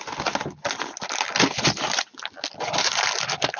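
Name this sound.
card packs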